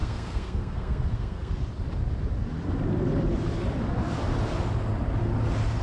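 Wind buffeting the microphone over the wash of the sea, with a low steady hum coming in about two and a half seconds in.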